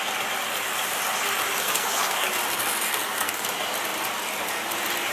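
OO gauge model train, a Class 60 locomotive hauling tank wagons around curved track: a faint, steady rolling rattle of the wheels on the rails.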